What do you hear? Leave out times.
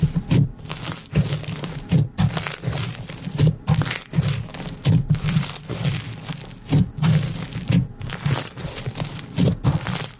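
Pink textured slime squeezed, pressed and pulled by hand, giving irregular crackling pops and squishes.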